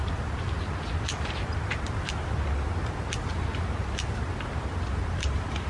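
Scissors snipping through coleus stems while taking cuttings: a sharp click with each cut, about five cuts roughly a second apart, with a few fainter snips between.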